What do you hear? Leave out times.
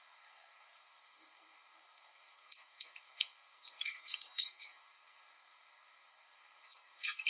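Mouse squeaking: quick clusters of short, high-pitched squeaks, several to a cluster.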